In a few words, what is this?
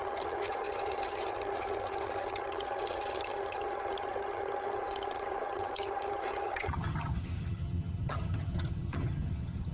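hand tool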